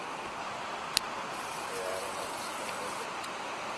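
Steady rushing noise, with a single sharp click about a second in.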